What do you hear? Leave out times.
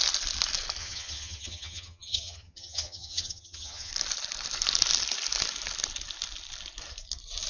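Crunchy bingsu slime being worked.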